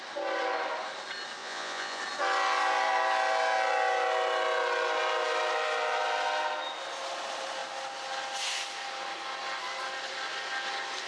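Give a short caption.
Kansas City Southern diesel locomotive horn sounding five chord blasts, the last four in the long-long-short-long grade-crossing pattern, the final long blast dipping slightly in pitch as the locomotive passes. It gives way to the steady rumble and clatter of coal hopper cars rolling by.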